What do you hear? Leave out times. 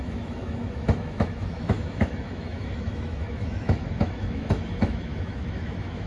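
Long passenger train rolling slowly past, its wheels clicking over rail joints in small repeated clusters above a steady low rumble.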